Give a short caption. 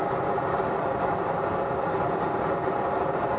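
Colomban CriCri jet's engine noise and airflow heard inside its small cockpit in flight, steady and unchanging, with a few held tones over a rushing hiss.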